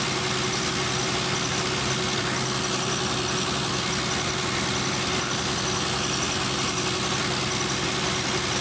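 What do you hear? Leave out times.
Engine of a water pump that drains a mine pond, running steadily at constant speed under an even hiss.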